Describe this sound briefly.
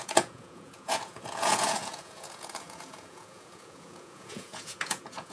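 Paper masking sheets rustling, crinkling and rubbing against a canvas as they are laid over the painting and smoothed down by hand, with light taps.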